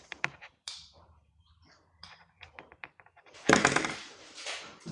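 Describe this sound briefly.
Scattered light knocks and clicks in a small room.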